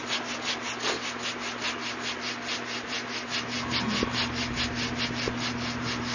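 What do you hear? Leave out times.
Vinyl inflatable beach ball being handled and rubbed by hand.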